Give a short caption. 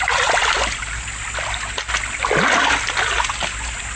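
River water flowing steadily, with a few short splashes breaking in.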